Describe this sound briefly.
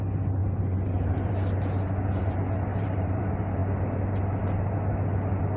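Car engine and road noise heard from inside the moving car's cabin.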